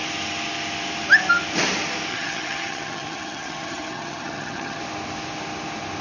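Hot plate plastic welding and cutting machine running with a steady hum and hiss. About a second in come two short squeaks and a sharp knock, after which the hiss eases a little.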